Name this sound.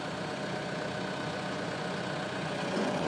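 tractor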